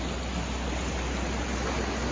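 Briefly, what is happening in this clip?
Calm sea water washing gently around shoreline rocks: a steady, even wash with a low rumble underneath.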